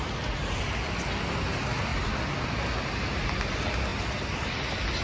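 Steady outdoor background noise: a low rumble under an even hiss, with no distinct events.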